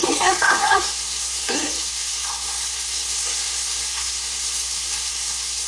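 Catfish fillets sizzling steadily in hot cast iron skillets. A voice murmurs briefly in the first second or two.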